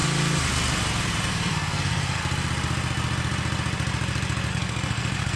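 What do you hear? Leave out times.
Engine running fast and steady.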